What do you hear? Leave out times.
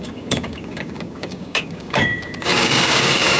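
Cordless screw gun driving a size 8 self-tapping screw into the awning's bottom bar. There are a few light clicks and one sharp click.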